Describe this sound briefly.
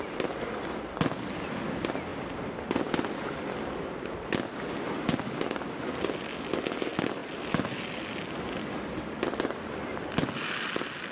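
Fireworks display.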